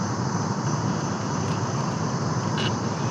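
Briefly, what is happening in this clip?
Steady low rumbling outdoor noise.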